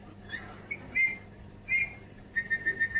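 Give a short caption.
Male Eurasian bullfinch singing: a broken string of short, creaky whistled notes mixed with sharp high ticks.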